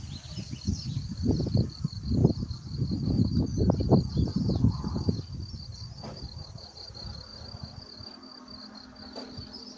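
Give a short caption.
Insects chirring in a steady, fast-pulsing trill, under gusts of wind buffeting the microphone.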